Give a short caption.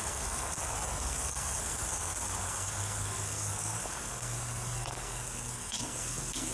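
Chopped onions sizzling in hot bacon fat and oil in a cast-iron Dutch oven, with a spatula scraping and stirring them against the pot.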